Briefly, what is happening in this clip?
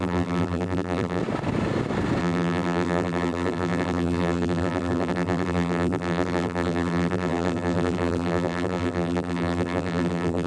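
BSA 441 single-cylinder four-stroke motorcycle engine running steadily as the bike is ridden along the road, under a dense, even rush of wind and road noise.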